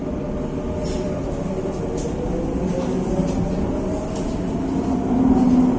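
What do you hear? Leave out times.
Madrid Metro train (Line 7, unit 9013) running with a steady low rumble. Its motor whine rises slowly in pitch as the train picks up speed. A few sharp clicks sound over it.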